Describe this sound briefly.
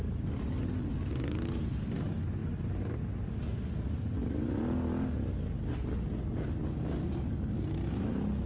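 ATV engine running steadily.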